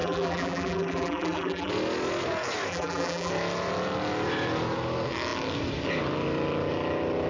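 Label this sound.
car engine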